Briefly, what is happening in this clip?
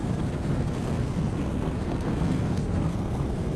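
Typhoon wind buffeting the camera microphone, a dense low rumble mixed with the hiss of driving rain.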